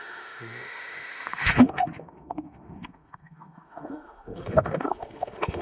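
Water splashing and gurgling around a waterproof camera held at the surface while swimming, going muffled and bubbly as it dips under. A steady rush of falling water comes first, then a sudden loud splash about two seconds in and a string of irregular sloshes and knocks.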